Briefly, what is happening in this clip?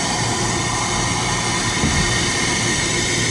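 Steady road and engine rumble heard from inside a car cruising at motorway speed.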